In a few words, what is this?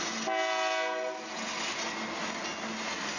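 train horn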